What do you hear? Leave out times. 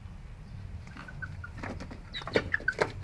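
Rooster giving short low clucks.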